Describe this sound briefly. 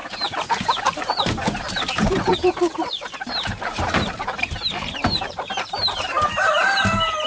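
Chickens clucking and chirping throughout.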